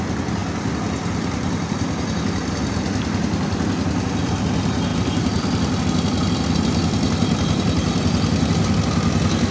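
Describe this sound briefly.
An engine running steadily with a low hum, slowly growing louder.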